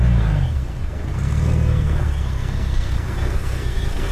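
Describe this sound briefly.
Lions growling low over a buffalo kill while they feed.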